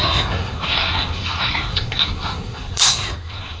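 Handling of a nylon compass pouch: faint rustling as the flap is folded over, then the pouch's buckle clicks shut with one sharp snap about three seconds in.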